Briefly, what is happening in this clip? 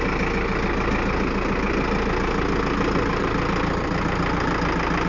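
Zetor Forterra 150 HD tractor's four-cylinder diesel engine idling steadily, freshly started.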